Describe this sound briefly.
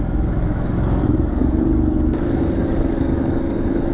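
Ducati motorcycle under way, its engine running with wind rushing over the on-bike camera. The engine note rises in pitch several times as the bike accelerates, and the sound changes abruptly a few times where road clips are cut together.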